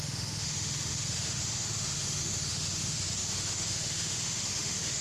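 Steady outdoor background noise: a continuous low rumble with an even high-pitched hiss above it, with no distinct events.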